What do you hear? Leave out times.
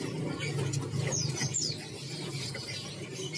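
Small caged songbirds chirping and squeaking in short high calls.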